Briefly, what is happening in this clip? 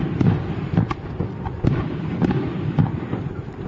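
Aerial fireworks shells launching and bursting in quick succession: a continuous run of deep booms and sharp cracks.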